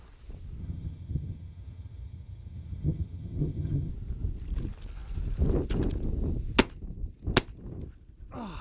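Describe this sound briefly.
Wind buffeting the microphone in uneven gusts, with the swish of steps through dry grass.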